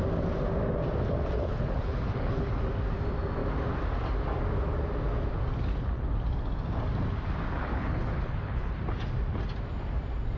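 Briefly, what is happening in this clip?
A car driving through town traffic: steady engine and road rumble.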